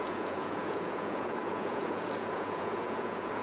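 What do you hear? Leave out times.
Blended watermelon and phalsa juice being poured into a metal mesh strainer over a bowl: a steady pouring splash.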